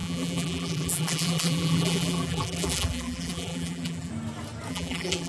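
Hands working an engine's wiring harness and plastic electrical connectors: a few sharp plastic clicks about a second in, more light clicks near the end, with rustling of wiring between them.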